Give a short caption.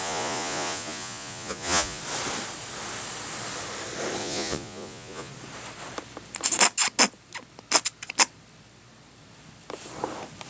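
A fabric finger puppet and the hand wearing it scuffing and brushing across carpet.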